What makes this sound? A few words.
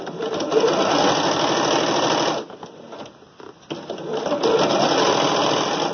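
sewing machine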